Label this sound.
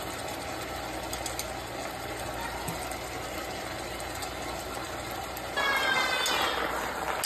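frying food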